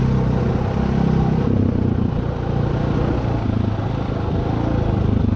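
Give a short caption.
Dirt bike engine heard from the rider's helmet, running steadily at low revs, its note rising and falling as the throttle is opened and closed on a rough trail.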